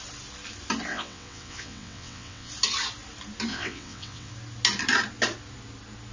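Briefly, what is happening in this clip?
Ladle stirring a simmering broth in a metal wok, knocking and scraping against the pan in a dozen or so irregular clatters.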